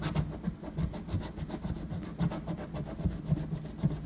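A scratch-off lottery ticket being scratched: quick scraping strokes across the coating, about three a second.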